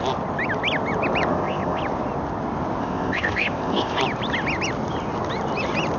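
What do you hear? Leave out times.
Canada goose goslings peeping: many short, high, rising-and-falling peeps in quick clusters.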